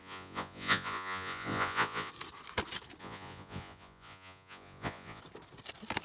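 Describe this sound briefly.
Cardboard shipping box being opened by hand: tearing, scraping and rustling of the cardboard flaps, with sharp clicks and knocks as the box and the small retail box inside are handled.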